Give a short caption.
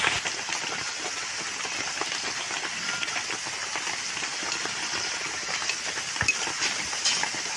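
Flour-and-egg biscuits deep-frying in hot oil in an iron kadai.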